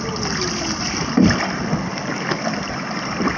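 An open canoe being paddled through a sharp turn, with paddle splashes and water against the hull. A single loud, low thump comes about a second in.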